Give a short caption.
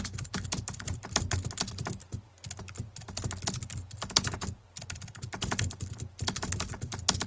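Typing on a keyboard.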